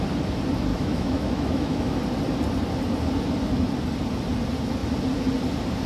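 Typhoon wind blowing steadily: a dense, unbroken low rushing noise with no gusts or pauses.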